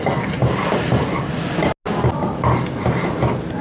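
A spoon stirring and scraping through a pan of thick, bubbling curdled-milk and sugar mixture for kalakand as it cooks down, with short irregular scrapes and a sizzle underneath. The sound cuts out for an instant about halfway through.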